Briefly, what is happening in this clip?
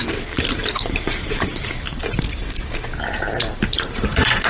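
Close-miked chewing and crunching of chocolate-covered potato chips, many small irregular crisp crackles.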